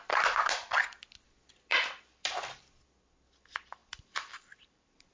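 A plastic strawberry-shaped makeup case being opened with a run of sharp cracks and snaps, then a small metal spatula scraping red makeup out of its pot, with a few light clicks near the end.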